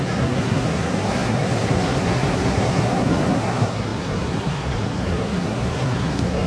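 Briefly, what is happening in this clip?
Ocean surf breaking on a sandy beach: a continuous rushing wash of waves, swelling louder several times as sets break.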